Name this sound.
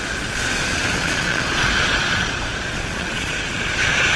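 ocean waves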